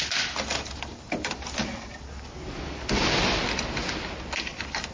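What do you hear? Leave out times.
Hands working inside a large-format printer, handling ribbon cables and plastic and metal parts: scattered irregular clicks and knocks, with two longer rustling scrapes, over a low steady hum.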